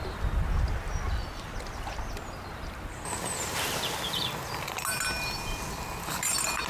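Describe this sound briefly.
Metal camping pot and its wire handle clinking against a folding metal windscreen around a small lit camp stove as the pot is handled and set on the flame.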